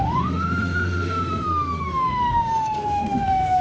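Ambulance siren in wail mode, heard from inside the cab of a 2015 Fiat Ducato ambulance. The pitch climbs quickly in under a second, then falls slowly for about three seconds, and starts climbing again at the very end. Engine and road rumble run underneath.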